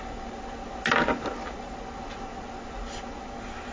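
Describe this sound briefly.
Felt-tip marker scratching faintly on paper.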